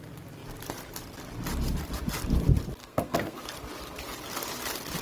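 Scissors cutting into a thin plastic mailer bag, then the plastic crinkling and rustling as hands pull it open, densest near the end. Dull handling thumps about two to three seconds in.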